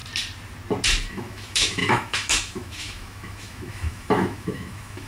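Corgi puppy gnawing on a stick: irregular, sharp crunching clicks of teeth on the stick, several close together about two seconds in and a couple more near the end.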